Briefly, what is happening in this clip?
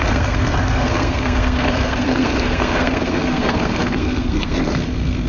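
Mountain bike tyres rolling over gravel with heavy wind rumble on the camera microphone and a steady low hum.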